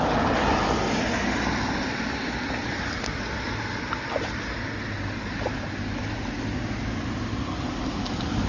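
Floodwater swirling and draining down a just-unclogged drain: a steady rushing wash of water, with a few faint clicks.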